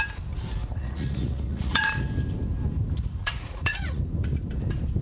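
Sharp metallic pings and clicks of baseballs striking an aluminium bat and the batting cage. The loudest comes about two seconds in with a short ringing tone, and another just before four seconds as the bat swings through. A steady low wind rumble on the microphone runs underneath.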